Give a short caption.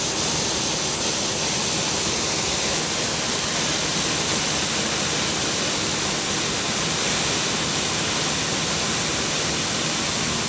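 Steady, loud engine and airflow noise heard inside an aircraft cabin in flight, an even hiss with no breaks.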